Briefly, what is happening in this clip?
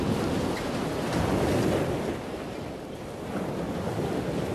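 Wind buffeting the microphone, a rumbling rush that swells and eases in gusts.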